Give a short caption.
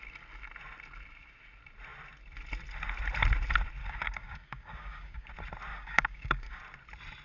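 Mountain bike ridden fast down a dirt singletrack: wind rushing over the helmet camera, tyres on dirt and the bike's chain and frame rattling and knocking over bumps and rocks.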